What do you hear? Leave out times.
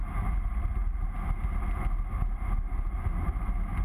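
Steady wind buffeting a handlebar-mounted GoPro's microphone as a bicycle rolls fast downhill on asphalt, a constant deep rumble with an even rush over it.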